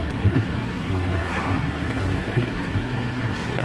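Four-cylinder 2.0 TFSI engine of a 2017 Audi A4 idling in Park, heard from the driver's seat as a steady low hum under a hiss. A single sharp click near the end.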